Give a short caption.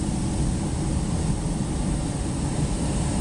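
Hot-air balloon's propane burner firing in one long, loud, steady blast. A burn like this keeps the envelope hot so the balloon holds or gains height.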